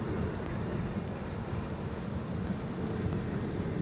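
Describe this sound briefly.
Passenger carriages rolling past on the rails: a steady rumble from the wheels and bogies, with scattered sharp clicks.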